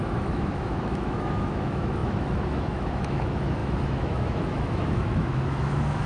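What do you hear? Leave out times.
Steady city road traffic: cars and engines running by, a continuous rumble with a low hum.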